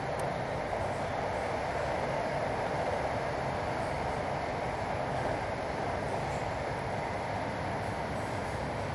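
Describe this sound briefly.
Inside an AS-14 metro car running at speed through a tunnel: a loud, steady running noise of wheels on rail and air in the tunnel.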